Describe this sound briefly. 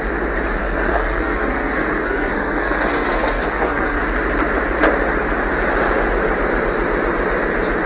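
Sexton self-propelled gun's Continental nine-cylinder radial petrol engine running loudly and steadily, heard from on board as the vehicle drives slowly.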